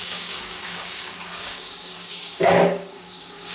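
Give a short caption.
Shower spray running steadily, a continuous watery hiss with a low steady hum underneath.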